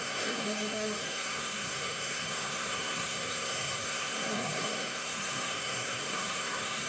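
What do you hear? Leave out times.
Small Syil X3 CNC mill cutting a metal plate with a 6 mm end mill under flood coolant.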